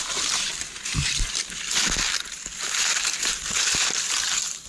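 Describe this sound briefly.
Dry fallen leaves crunching and rustling in irregular bursts as someone moves through forest leaf litter.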